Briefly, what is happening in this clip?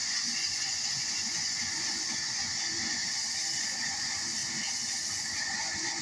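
Large band saw running and ripping a wooden block lengthwise: a steady, high-pitched noise that holds the same level without pauses.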